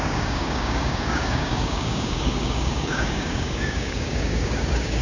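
Muscovy ducklings peeping: a few faint short chirps, about a second in and twice more a little past the middle, over a steady low rumble.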